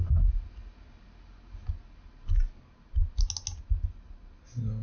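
Clicks and low knocks from working a computer mouse and keyboard at a desk: a dull thump right at the start, scattered soft knocks, and a quick run of sharp clicks about three and a half seconds in.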